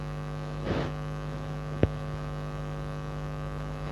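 Steady electrical mains hum picked up by the recording, with a short soft sound about a second in and a single faint click about two seconds in.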